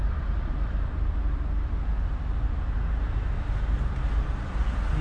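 Steady low rumble of a car idling at the roadside with traffic noise around it, and a brief low hum about five seconds in.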